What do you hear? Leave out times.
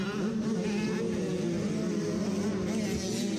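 Several small dirt bike engines idling and being revved at a start line.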